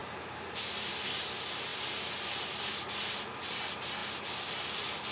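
Compressed-air gravity-feed spray gun spraying paint at 30 PSI: a steady hiss starts about a second in and is broken by several short gaps as the trigger is let off and squeezed again. A steady low hum runs underneath.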